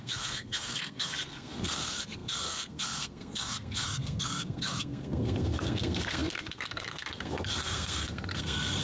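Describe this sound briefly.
Aerosol spray-paint can (rattle can) hissing in a long series of short bursts with brief gaps between them as the nozzle is pressed and released, laying a coat of paint onto a model.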